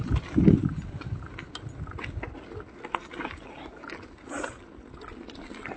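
Bicycle rolling along a gravel road: the tyres crunch over the stones and the bike gives off scattered small clicks and rattles. There are low rumbling bursts in the first second.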